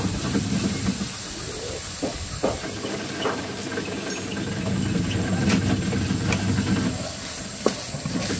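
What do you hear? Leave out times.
Wooden spatula stirring and scraping a crumbly minced snail stir-fry around a metal wok, with many quick scrapes and taps over a steady frying hiss.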